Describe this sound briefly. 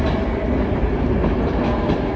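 Passenger carriages of a departing train rolling away over the rails: a steady rumble of wheels on track with a few faint, irregular clicks over the rail joints.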